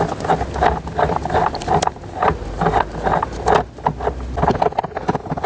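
A hand tool tightening the 13 mm bolt on a car battery's hold-down bracket, making a series of irregular sharp clicks and taps, about three or four a second.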